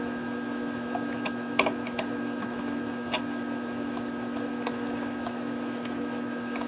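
A few light, irregular metallic clicks as a plier wrench works the nut of a BNC connector on a metal chassis, over a steady hum.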